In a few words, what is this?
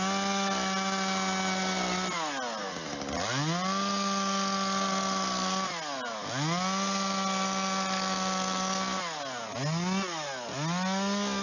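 chainsaw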